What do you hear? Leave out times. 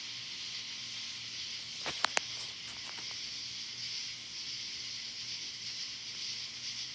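A steady high-pitched chorus of night insects.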